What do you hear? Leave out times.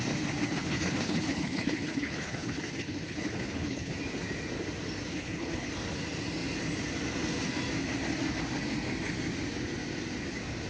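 Container cars of a double-stack CSX intermodal freight train rolling past at speed: a steady, dense rumble of steel wheels on rail. A thin, steady high tone runs along with it.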